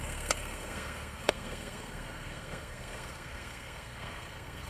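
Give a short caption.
Metal ladle striking the rim of a large aluminium cooking pot.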